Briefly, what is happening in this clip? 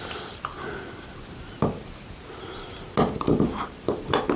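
Irregular clicks, taps and clinks of a stainless-steel manual coffee grinder and a small glass jar being handled.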